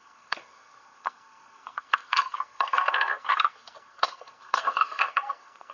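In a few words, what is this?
rubber mallet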